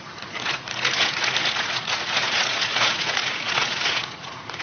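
Plastic piping bag crinkling as it is handled and squeezed, a dense crackle that starts about half a second in and dies away near the end.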